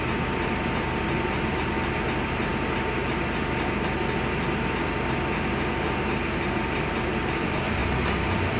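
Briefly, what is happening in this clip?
Steady cabin hum inside a Volvo B5LH hybrid bus standing still: air-conditioning and drivetrain hum with a thin, steady whine.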